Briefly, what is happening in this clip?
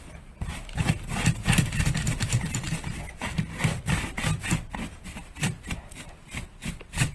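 Crumbling plaster from an old lath-and-plaster wall being picked and knocked away by hand around a socket: scattered small clicks and crackles.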